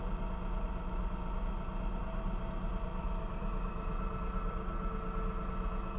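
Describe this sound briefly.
Engine of a tow-behind high-pressure sewer jetter running steadily.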